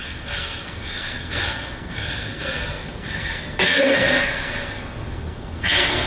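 A man breathing hard and catching his breath after an intense round of interval training, with short breaths at first. Then comes a loud gasping exhale about three and a half seconds in and another about five and a half seconds in.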